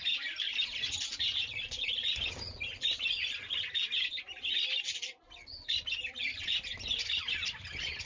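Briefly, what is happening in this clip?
A large flock of budgerigars chattering continuously, many birds at once, with wing flutters as birds fly between perches.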